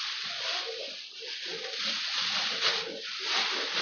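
Thin plastic shopping bag rustling and crinkling as hands rummage through it, the rustle swelling and easing several times.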